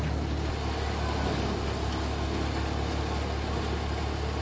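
Dashmesh paddy thresher running under load off a Massey Ferguson 5245 tractor while paddy bundles are fed in. The tractor engine and the threshing drum make a loud, steady, unbroken drone.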